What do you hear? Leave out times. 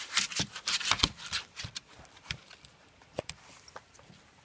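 German shepherd puppies eating from steel bowls and scrabbling on newspaper.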